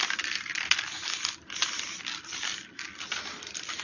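Aerosol spray paint can hissing in bursts as paint is sprayed, with short breaks about one and a half and three seconds in.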